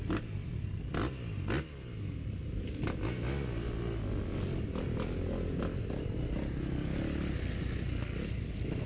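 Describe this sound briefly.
Yamaha YZ250F's single-cylinder four-stroke engine idling steadily with the bike at rest.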